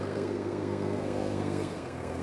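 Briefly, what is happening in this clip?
Katinting motor canoe engines running steadily on the water.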